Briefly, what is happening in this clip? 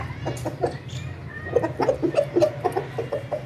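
Chickens clucking in quick runs of short notes while feeding, with a few sharp clicks.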